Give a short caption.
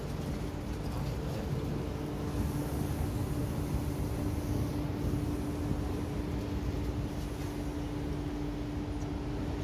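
MTR Island Line Q-Train electric metro train running through a tunnel and pulling into a station, with a steady rumble of wheels on rail.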